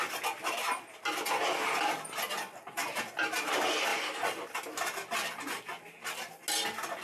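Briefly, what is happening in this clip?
Metal spoon scraping and clinking against the sides of a metal pot as fish pieces are stirred through thick masala, in a run of busy clatter.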